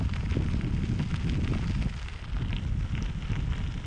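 Wind rumbling on an action camera's microphone while cycling, with bicycle tyres crunching and crackling over a crushed-gravel trail. The wind rumble eases a little about halfway through.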